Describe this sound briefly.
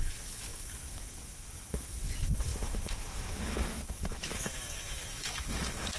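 Wind buffeting the microphone with a low rumble, with water moving against a fishing kayak's hull and a few sharp clicks.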